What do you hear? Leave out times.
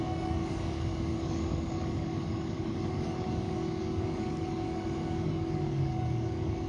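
Claas Jaguar 980 forage harvester chopping maize, with a Fendt 936 tractor and its Claas Cargos wagon running alongside.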